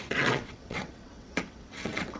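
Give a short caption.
Kitchen knife slicing through green onions on a cutting board: a dozen or so irregular crisp cuts, some ending in a sharp tap of the blade on the board.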